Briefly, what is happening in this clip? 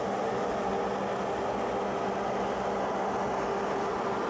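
Passenger ferry's engines droning steadily under a loud rush of wind and water on the open deck.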